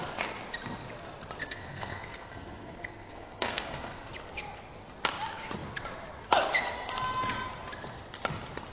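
Badminton rally: rackets striking the shuttlecock in sharp cracks at irregular intervals, the loudest about three and a half, five and a half and six and a half seconds in, with brief high shoe squeaks on the court mat between shots, over the hum of an indoor arena.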